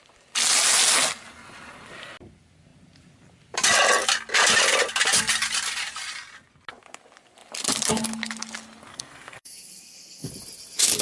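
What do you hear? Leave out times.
A car tyre rolling over and crushing small objects, heard as about five separate bursts of crackling and crunching that start and stop abruptly.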